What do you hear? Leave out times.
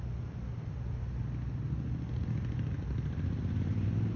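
Road traffic.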